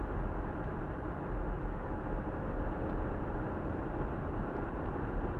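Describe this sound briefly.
Steady road and engine noise from a car driving along, heard from inside the cabin through a dash-cam microphone.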